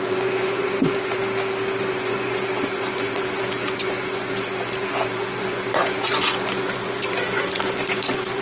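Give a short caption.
Eating by hand: scattered small clicks and taps of gloved fingers working fried chicken and rice in a ceramic bowl, and chewing.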